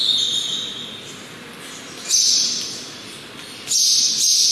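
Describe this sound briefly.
Chalk strokes on a chalkboard.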